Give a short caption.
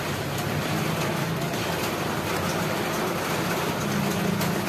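A metal spoon stirring a thick, bubbling kalamay mixture of glutinous rice in a wok, with scattered scrapes and clicks over a steady rushing noise.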